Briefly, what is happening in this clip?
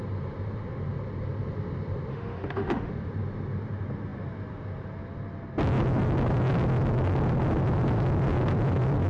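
Air rushing past an LS4 glider's cockpit on final approach.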